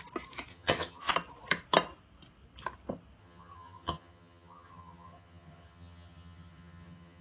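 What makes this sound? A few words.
spoon and pot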